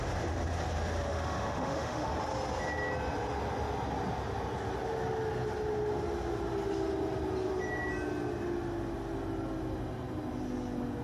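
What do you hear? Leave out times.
JR Kyushu 813 series electric train rolling along the rails, with wheel-and-track rumble and rail-joint clicks.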